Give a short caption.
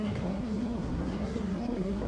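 Interior of an airport bus.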